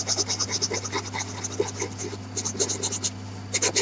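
Pastel pencil scratching in short strokes across velour pastel paper, faint at first, then louder and quicker near the end.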